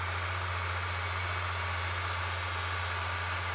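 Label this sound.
tractor engine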